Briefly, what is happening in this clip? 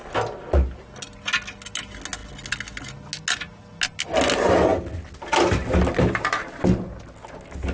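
Hand disassembly of a sheet-metal equipment chassis: a screwdriver turning quarter-turn panel fasteners.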